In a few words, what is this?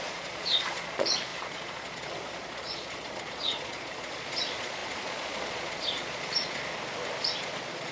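bird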